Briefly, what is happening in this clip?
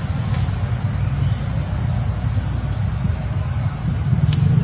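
Insect chorus: a steady, high-pitched drone that holds unbroken throughout, over a low rumble that swells now and then, with a couple of sharp clicks.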